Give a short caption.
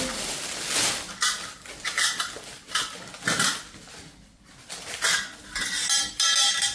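Dishes and cutlery clinking and knocking together.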